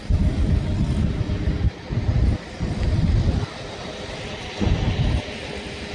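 Wind buffeting the microphone in irregular low rumbling gusts, over a steady outdoor hiss.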